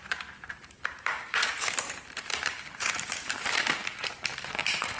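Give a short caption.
Plastic crayon packaging crinkling and crackling as it is handled and crayons are pulled from the tray.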